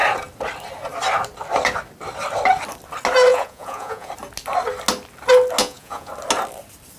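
Wooden spoon stirring a thick, glue-like playdough mixture in a glass pot as it thickens over the heat: irregular scraping with sharp knocks of the spoon against the glass.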